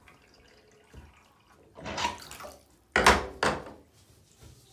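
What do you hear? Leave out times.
Bathtub water running out through a newly opened pop-up drain.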